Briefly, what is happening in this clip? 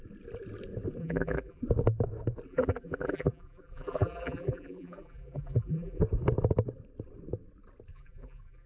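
Muffled underwater sound of water moving around a submerged camera.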